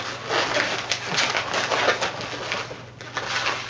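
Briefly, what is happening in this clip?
Latex twisting balloon being wrung into small bubbles and pinch twists: irregular rubber squeaks and rubbing.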